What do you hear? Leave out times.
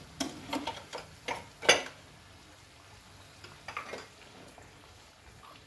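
Samosas deep-frying in hot oil with a faint steady sizzle, while a slotted metal spatula scrapes and clicks against the pan as it turns them, in an irregular run of taps.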